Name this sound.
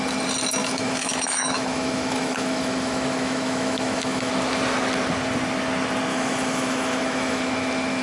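machine hum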